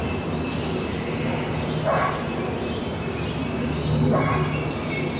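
Outdoor background with a steady low hum and two short animal calls, about one and a half seconds in and again about four seconds in.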